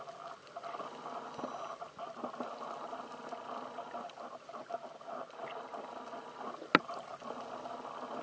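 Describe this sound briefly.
Underwater sound picked up by a camera below the surface.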